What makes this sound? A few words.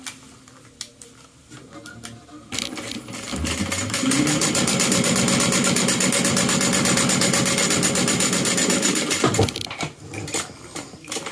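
sewing machine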